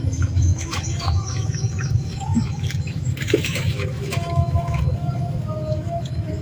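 Soft rustling of leafy greens and scattered small clicks as a goat and a baby macaque feed from a trough, with a louder rustle about halfway through and faint chirping in the background.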